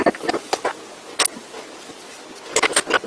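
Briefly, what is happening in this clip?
Lathe spindle and belt pulley being pushed by hand through the headstock's bronze bearings: irregular metallic clicks, clinks and light knocks.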